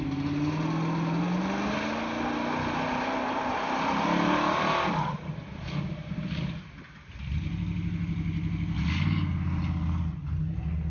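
Lifted multi-axle pickup truck doing a burnout: the engine revs steadily higher for about six seconds while the tires spin on the pavement, then drops off abruptly. After a short dip the engine runs on at a lower, steadier speed.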